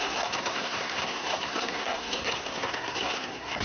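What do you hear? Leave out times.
Rain pattering: a steady, dense crackle of countless small drop impacts over a soft hiss.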